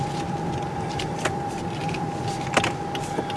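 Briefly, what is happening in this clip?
Lexus ES 300h hybrid sedan driving slowly, heard from inside the cabin: a steady hum of road noise under a thin, steady whine, with a few faint clicks.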